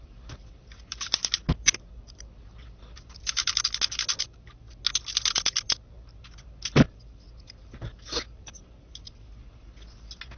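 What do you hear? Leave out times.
Black plastic RC truck kit parts and a ladder-frame rail being handled and fitted together: single sharp knocks as pieces are set down or tapped, and five short bursts of rapid clicking and rattling.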